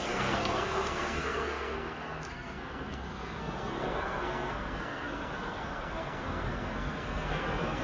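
City street traffic: cars and motor scooters passing through an intersection, a steady rumble of engines and tyres.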